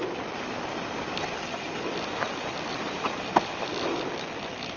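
Steady outdoor background noise with a few faint short clicks, one a little clearer about three and a half seconds in.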